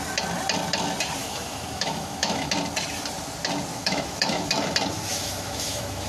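Metal spatula scraping and clinking against an iron wok as chowmein noodles are stir-fried and tossed: quick, irregular clinks over a steady frying hiss.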